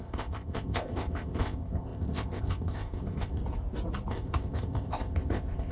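Close-up wet chewing and lip smacking of a mouthful of fish curry and rice: a quick, irregular run of sticky clicks, over a steady low hum.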